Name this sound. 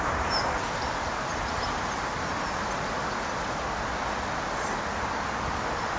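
outdoor ambience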